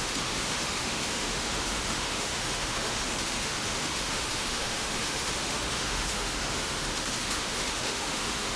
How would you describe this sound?
Created using a Rode NT1-A directed out of my window towards a small park in a city past midnight. Really quiet environment in general, but some cars were passing by eventually.
Rain, Ambient, Night, City